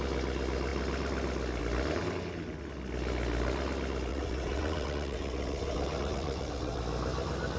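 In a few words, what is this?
car engine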